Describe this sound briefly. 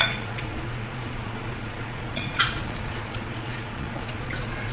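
Metal fork clinking and scraping against a glass bowl while stirring through a leafy vegetable salad.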